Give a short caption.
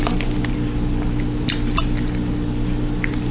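Soft scattered clicks and mouth sounds of fingers picking through a container of seafood boil and chewing a bite, over a steady low hum.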